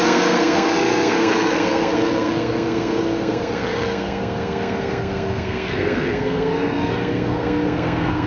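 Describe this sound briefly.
Several supercharged 6-litre race boat engines running flat out as the boats pass.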